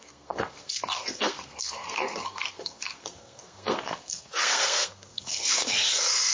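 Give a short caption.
Close-up eating sounds: chewing and slurping mouthfuls of braised pork and kimchi stew, broken by short clicks of chopsticks and a spoon against the dishes.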